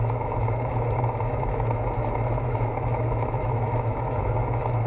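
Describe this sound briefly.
Steady low rumble of wind and road vibration picked up by a handlebar-mounted GoPro Hero 4 as a bicycle rolls along wet pavement.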